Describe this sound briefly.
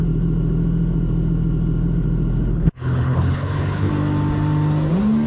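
Supercharged Sea-Doo-based race jet ski engine running.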